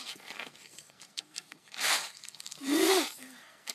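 Gravel crunching and rattling as small pebbles are scraped and scooped with plastic toys: several rough scraping bursts with quick clicks of stones between them. A short vocal sound comes about three seconds in.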